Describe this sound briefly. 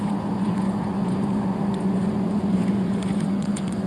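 A steady low hum over outdoor background noise.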